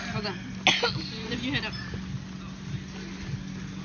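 Indoor soccer game in a large hall: players' short shouts and calls, with a sharp knock about a second in, over a steady low hum.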